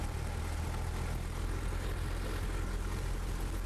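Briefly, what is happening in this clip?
Light airplane's engine and propeller drone heard inside the cabin, steady throughout.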